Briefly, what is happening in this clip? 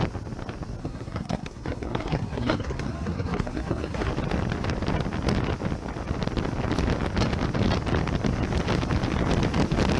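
BMW motorcycle riding along at road speed, its engine and tyre noise mostly buried under heavy wind buffeting on the microphone.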